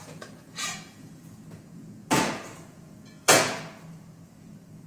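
Four sharp metallic clanks of stainless steel kitchenware being knocked and set down on a steel worktop, the loudest about three and a half seconds in, over a steady low hum.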